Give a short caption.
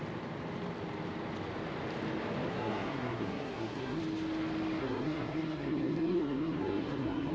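Heavy diesel machinery at work in a maize harvest, with a steady engine drone throughout. First a big silage truck drives close by, its engine note holding steady and bending slightly in pitch.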